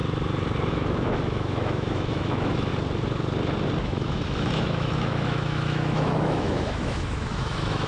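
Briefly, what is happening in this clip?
Motorcycle engine running steadily while riding, with wind rushing over the microphone; the engine's hum shifts only slightly in pitch.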